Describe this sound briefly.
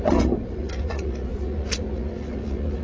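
Small handling clicks and knocks of hand tools on refrigeration wiring.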